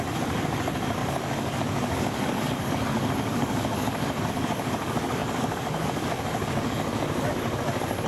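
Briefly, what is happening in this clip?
VH-60N White Hawk presidential helicopters flying low and setting down, their rotors and turbine engines running loud and steady.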